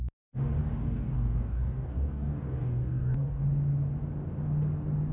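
Car engine running inside the cabin, cut off abruptly under half a second in, then steady outdoor traffic and engine noise at a fuel pump with a low wavering hum. There is a short, faint beep about three and a half seconds in.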